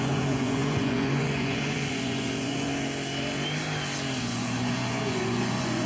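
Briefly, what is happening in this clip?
Super stock pulling tractor's turbocharged diesel engine running flat out under full load as it pulls the sled. The engine note stays steady, with a high whine over it.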